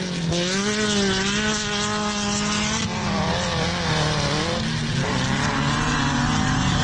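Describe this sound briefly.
Several off-road race buggy engines racing on a dirt track, revving hard with pitch climbing and dropping over and over as they accelerate, shift and lift off for corners.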